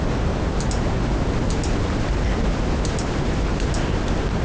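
Computer mouse clicking a handful of times, short sharp clicks, several in quick pairs, over a faint low background hum.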